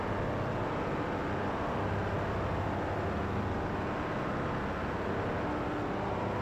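Ultrasonic cleaner running with its tank full of cleaning liquid: a loud, steady hiss from the bath over a low hum, degreasing a steel gear ring.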